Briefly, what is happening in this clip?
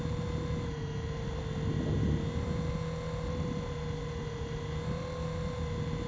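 Syma S107C mini RC coaxial helicopter's electric motors and rotors, heard from its own onboard camera.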